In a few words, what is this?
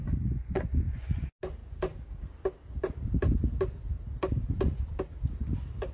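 chopping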